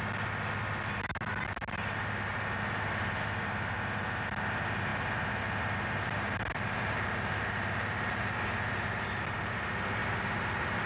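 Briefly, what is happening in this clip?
Leyland double-decker bus's diesel engine running steadily while the bus drives along, heard from inside the bus: a loud, even drone with a steady high whine over it.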